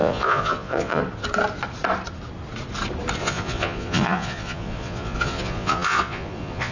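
Irregular sharp plastic clicks and knocks, some in quick little clusters, as zip ties are fed through a 3D-printed plastic gear and filament spool and pulled tight while the spool is turned in the hands.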